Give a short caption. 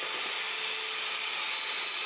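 Electric hand mixer running, its beaters whisking eggs and cream in a plastic bowl.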